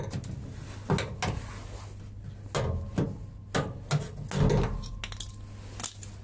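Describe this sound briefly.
Sharp metallic clicks and clinks of a folding multitool being handled against a washing machine's sheet-metal back panel while a plastic plug is pried out of it. There are about seven separate clicks, unevenly spaced.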